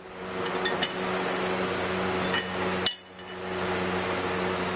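A hammer striking a steel center punch on the tang of a knife blank clamped in a vise, marking where holes will be drilled. There are a few light clinks, then one sharp metallic strike about three seconds in, over a steady machine hum.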